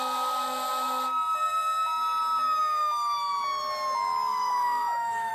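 Several fire engine sirens sounding together. One long siren tone rises slowly in pitch, then falls steadily through the second half. Over it, other sirens switch back and forth between two pitches, with quick up-and-down wails from about three and a half seconds in.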